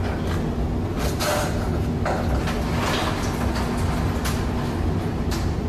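A plastic intercooler coolant reservoir is being worked loose and lifted out of an engine bay. Its hoses and mountings give a run of scrapes and knocks, the loudest about a second in, over a faint steady hum.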